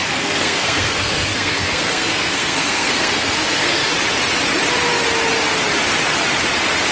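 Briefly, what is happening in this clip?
Floodwater rushing in a muddy torrent: a steady, even rush of water noise.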